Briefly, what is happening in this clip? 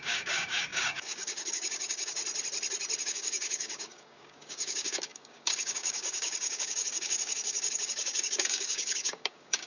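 Hacksaw cutting through a wooden dowel in quick back-and-forth strokes, in several runs with short pauses between them.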